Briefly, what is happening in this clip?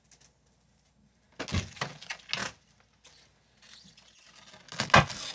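Protective plastic film being peeled off the tempered glass side panel of a PC case.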